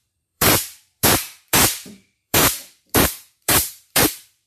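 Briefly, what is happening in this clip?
Compressed-air blow gun fired in many short blasts, blowing built-up dirt out of the opened embroidery machine's mechanism.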